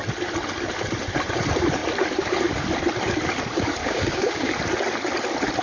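A small stream trickling over stones into a shallow pool, with a steady patter of small splashes.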